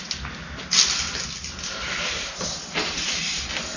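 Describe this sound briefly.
Steel tape measure being drawn out and handled, with scattered light clicks, knocks and rustling.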